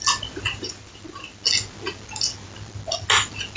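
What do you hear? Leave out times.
Two people eating fuchka (pani puri): a steady run of irregular crisp crunches as the hollow puris break, with wet chewing and the clink and splash of puris dipped into bowls of spiced water.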